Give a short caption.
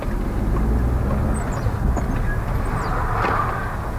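Car moving in slow city traffic, heard through a dashcam microphone.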